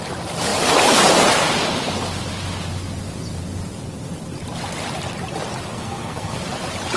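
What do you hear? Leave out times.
Small waves breaking gently on a sandy shore.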